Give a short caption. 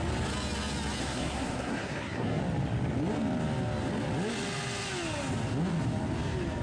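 A parade of many motorcycles riding slowly past at once, a dense mix of engines whose pitches rise and fall as riders blip their throttles.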